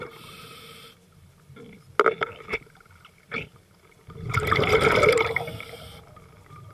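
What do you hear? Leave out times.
Scuba regulator breathing underwater.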